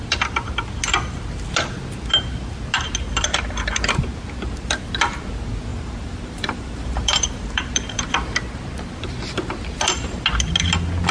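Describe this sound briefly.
Scattered sharp metallic clicks and clinks from hand tools on the BMW S54 vanos hub bolts as they are loosened a quarter to half a turn.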